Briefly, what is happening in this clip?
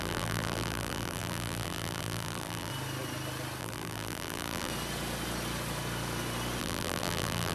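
Quad bike engine running steadily while being ridden.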